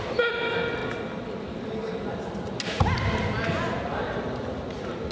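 Kendo fighters' kiai shouts: a long yell about half a second in and another, rising in pitch, about two and a half seconds in. Sharp cracks come about two and a half seconds in and again near the end, from bamboo shinai strikes and stamping feet on the wooden floor.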